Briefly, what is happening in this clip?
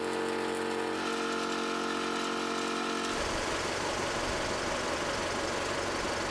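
Portable air compressor running steadily with a pitched motor hum while pumping up a 4WD's tyres after off-roading.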